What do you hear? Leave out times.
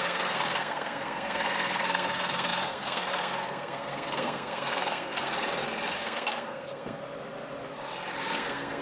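Table-mounted jigsaw with an overhead arm running, its reciprocating blade cutting a fretwork pattern through a wooden board. It makes a steady, dense sawing noise that dips and swells as the board is fed and turned.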